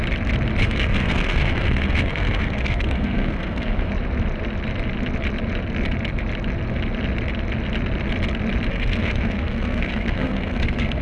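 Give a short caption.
Steady wind and road rumble on a bicycle-mounted camera while riding beside queued traffic, with car noise and many small clicks and rattles throughout.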